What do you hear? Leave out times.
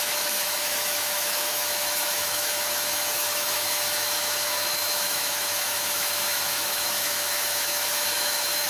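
Parkside PWD 20 A1 1300-watt wet and dry vacuum cleaner switched on and running steadily.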